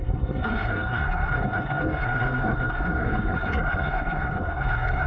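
Mountain bike disc brakes squealing in one steady, high-pitched tone, cutting out briefly at the start and again near the end, over a loud low rumble of wind and riding noise.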